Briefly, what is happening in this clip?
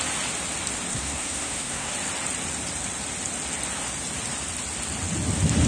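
Heavy rain pouring steadily onto a waterlogged field.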